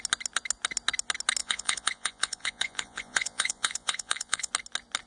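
Carburetor throttle (butterfly) shaft and linkage on a 1990 Mercury 40 hp outboard carb, worked rapidly back and forth by hand, giving fast clicking and rattling at about ten clicks a second. The shaft is being turned to work freshly applied penetrating oil into its bores and free it up.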